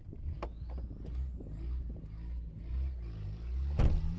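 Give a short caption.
An off-road 4x4 engine driving past close by and revving up and down, with several sharp knocks.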